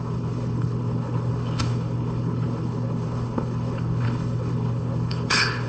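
A tobacco pipe being lit with a lighter and drawn on, with faint small ticks and puffs over a steady low hum. There is a small click about one and a half seconds in and a sharper click near the end.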